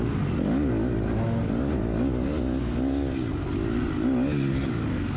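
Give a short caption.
Dirt bike engine heard from an onboard camera while the bike is raced off-road, the revs rising and falling all the time with throttle and gear changes.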